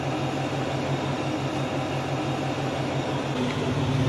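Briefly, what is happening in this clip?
An off-road 4x4's engine runs steadily.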